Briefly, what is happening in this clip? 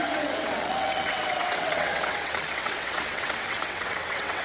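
Audience applauding: dense, steady hand-clapping.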